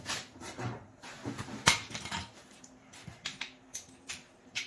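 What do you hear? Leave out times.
Steel crane-mount parts clanking and knocking as they are handled and set down on a concrete floor: scattered sharp metal clanks.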